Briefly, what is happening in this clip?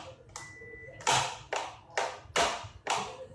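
Small knife chopping strawberries on a cutting board.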